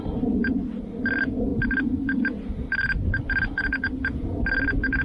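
Handheld XP MI-6 pinpointer giving a steady high beep in short, irregular bursts as its tip is worked through loose soil. The beeps come closer together and merge into one continuous tone near the end, the sign that the tip is right on the buried metal object. Soft rustling of soil runs underneath.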